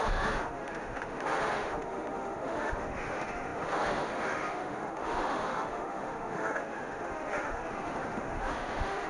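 Rushing noise of flowing river water and wind buffeting a rod-mounted camera's microphone, swelling and easing in gusts, with one loud thump about half a second in.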